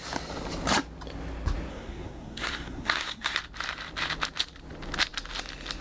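Brand-new MoYu WeiSu 4x4 plastic speed cube being slid out of its cardboard box, with a sharp snap about half a second in. Then its layers click and rattle unevenly as they are turned by hand. The cube is straight from the box, with little or no lubricant as the owner suspects.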